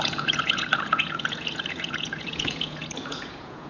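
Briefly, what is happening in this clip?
Fresh orange juice dripping and trickling from a manual lever-arm citrus press into a plastic measuring jug, with scattered small clicks and knocks from the press as oranges are squeezed.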